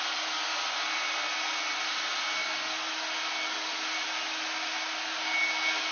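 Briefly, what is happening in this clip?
Corded hot-air brush, a hair dryer with a round brush head, blowing air steadily as it is worked through hair.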